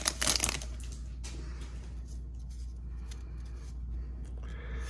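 Foil wrapper of a Topps baseball card pack crinkling as it is pulled off, in the first second. Then faint rustling as the stack of cards is handled.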